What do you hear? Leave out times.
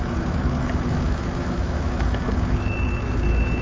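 Crickets chirping in a steady high-pitched chorus over a low, even rumble.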